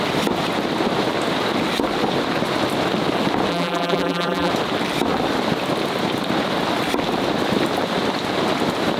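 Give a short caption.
Heavy rain falling steadily on a tarp: a dense, even hiss with scattered faint ticks.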